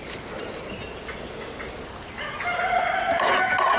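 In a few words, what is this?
stirring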